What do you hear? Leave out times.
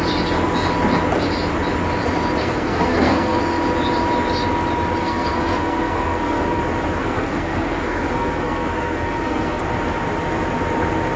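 JR West 201 series electric train running, heard from inside the car: a steady rumble of wheels on rail with a motor whine that slowly falls in pitch as the train's speed drops.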